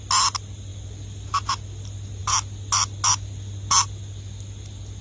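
A cicada held between a person's fingers gives a run of short, loud buzzes, some in quick pairs, about eight in all, then stops about three and a half seconds in. These are the protest squawks a cicada makes when it is grabbed.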